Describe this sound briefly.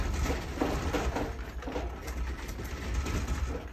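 Deep, steady rumble with light clicking and rattling of household objects as the room shakes in the earthquake.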